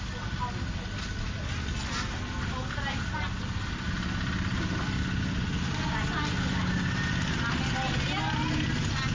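Women and small children talking in low voices, over a steady low engine hum that grows louder from about halfway through.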